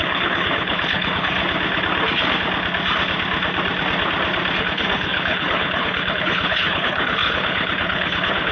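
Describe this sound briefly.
An engine running steadily at an even speed, a constant hum with fast, even pulsing, with a few light clicks over it.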